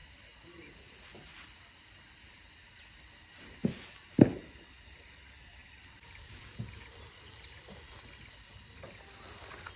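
A few short, dull knocks over a faint steady outdoor background, the loudest two close together about three and a half seconds in and lighter ones later.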